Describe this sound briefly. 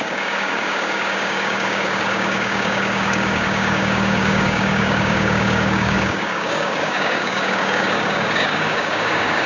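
Rice combine harvester engine running steadily.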